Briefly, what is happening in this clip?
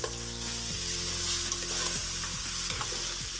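Chicken pieces sizzling and frying in a pot, with a spoon stirring and scraping them around against the pot's metal sides.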